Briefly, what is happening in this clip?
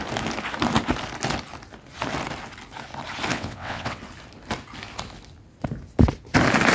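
Polythene mailer bag being cut open with scissors and the plastic-bagged contents pulled out.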